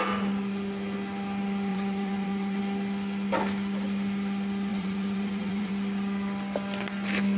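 Hydraulic log splitter running, its motor and pump giving a steady hum, with four sharp cracks of wood splitting and knocking: a loud one right at the start, one about halfway, and two close together near the end.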